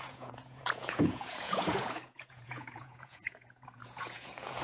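A canoe being worked through a marsh with a wooden pole: a sharp knock about a second in, then a couple of water swishes. A short, high chirp falling in pitch comes a little after three seconds.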